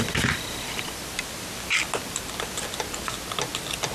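Light clicks and taps of hands and a crochet hook working a plastic knitting loom, a cluster of louder clicks in the first half second, then scattered faint ticks.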